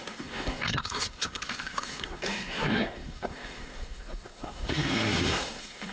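Specialized Levo electric mountain bike riding a rough dirt trail: knocks and rattles from the bike over the ground, with wind on the microphone. A few low groans from the rider come about two and a half seconds in, and a longer one near the end.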